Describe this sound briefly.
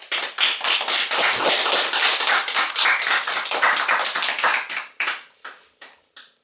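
A small group of people applauding by hand.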